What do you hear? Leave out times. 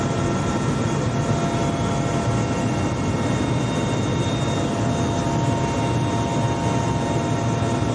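Helicopter engines and rotors running, heard inside the cabin: a steady, loud deep rumble with several steady whining tones over it.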